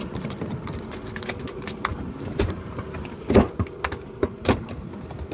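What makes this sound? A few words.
mallet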